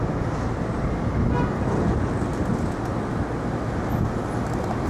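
City street traffic: a steady rumble of passing road vehicles, with a brief high-pitched tone about a second in.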